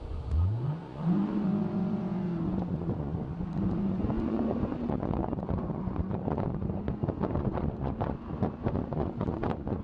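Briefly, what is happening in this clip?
Honda S2000's four-cylinder engine launched hard.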